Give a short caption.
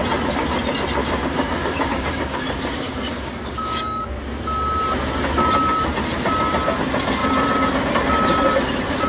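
Heavy earthmoving machinery, such as a bulldozer or dump truck, running steadily.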